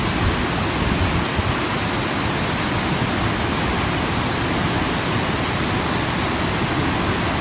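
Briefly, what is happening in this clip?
Steady rushing noise of a fast-flowing river, with low, uneven rumbling from wind on the microphone; no distinct events stand out.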